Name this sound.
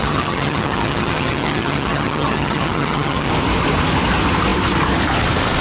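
river water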